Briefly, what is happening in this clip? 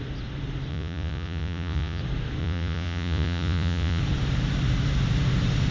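Stadler locomotive hauling a freight train on approach: a steady low hum that grows steadily louder as it nears.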